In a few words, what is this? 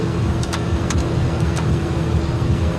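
hand tools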